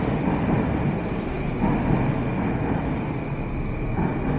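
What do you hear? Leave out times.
Moscow Metro train running at a station platform.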